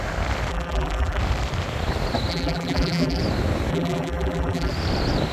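Strong wind buffeting the microphone over the steady wash of rough surf breaking on a sandy shore. A thin, wavering high whistle comes and goes in the second half.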